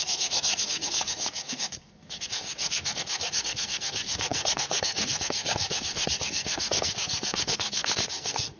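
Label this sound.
sandpaper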